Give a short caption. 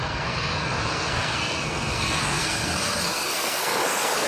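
Boeing 737 jetliner on final approach.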